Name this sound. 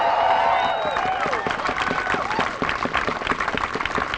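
crowd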